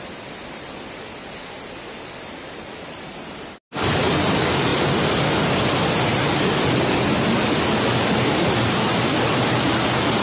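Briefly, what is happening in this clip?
Fast floodwater rushing and churning, a steady noise.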